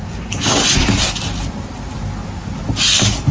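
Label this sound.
pencil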